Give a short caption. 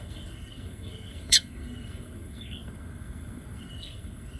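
Peach-faced lovebirds chirping, short high chirps repeating through the whole stretch.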